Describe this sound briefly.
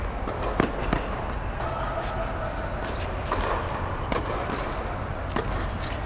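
Tennis rally: racket strikes and ball bounces on a hard indoor court as a string of sharp pops.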